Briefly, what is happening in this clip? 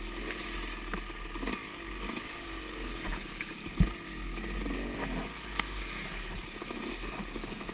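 Yamaha dirt bike engine in the 86–200 cc class, revving up and down as it is ridden hard along a rough trail. Sharp knocks and clatter come from the bike jolting over the ground.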